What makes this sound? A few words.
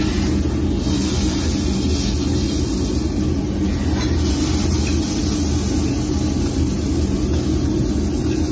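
frying steak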